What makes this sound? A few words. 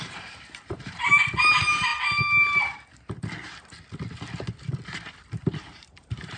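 rooster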